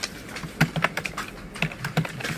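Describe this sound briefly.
Typing on a computer keyboard.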